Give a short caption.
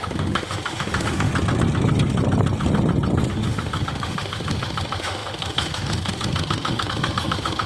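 Kubota RD 65 DI-1S single-cylinder diesel engine on a Quick Impala hand tractor running with a rapid, steady knock while plowing a wet rice field. Its note grows louder and deeper a few times as the load comes on.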